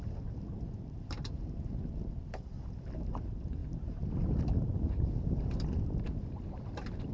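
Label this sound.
wind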